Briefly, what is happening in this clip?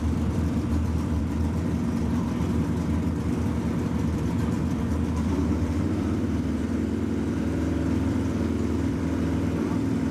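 Camaro drag car's engine idling with a low, steady note as the car creeps up to the starting line.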